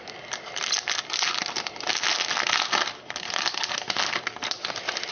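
Foil wrapper of an Upper Deck SP Authentic hockey card pack being torn open and crinkled by hand, a dense run of crackling with a short lull about three seconds in.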